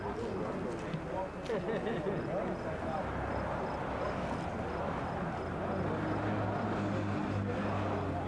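Indistinct chatter of several people talking at once outdoors, with no clear words. A low steady hum comes in during the second half.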